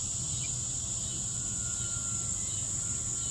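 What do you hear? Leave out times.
Insects trilling steadily at a high pitch over a low wind rumble on the microphone.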